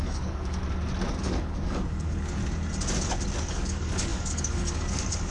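Mototaxi's small motorcycle engine running steadily under way, heard from inside its cab as a low, even hum with scattered rattles.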